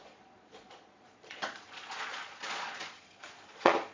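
Plastic packets of frozen açaí pulp crinkling and rustling as they are handled on a cutting board, with a single sharp knock near the end.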